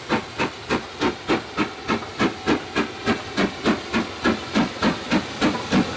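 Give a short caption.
BR Standard Class 5MT 4-6-0 No. 73082 'Camelot' working under steam past the listener.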